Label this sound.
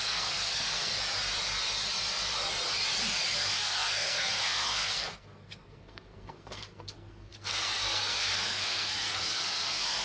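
spray foam gun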